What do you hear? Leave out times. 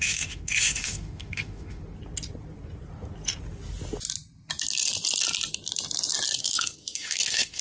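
Hands handling paper and plastic: light crinkles of a folded paper leaflet and small clicks and taps of a plastic toy and capsule.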